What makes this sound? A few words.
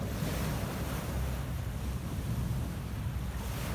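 lake waves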